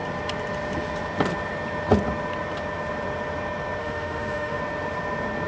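Small boat's motor running steadily with a constant whine, and two short knocks about one and one and a half seconds in.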